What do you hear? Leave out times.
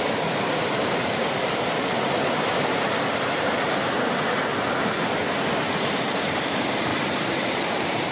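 White water rushing and splashing over rocks in a fast stream below a waterfall: a steady, loud, even rush.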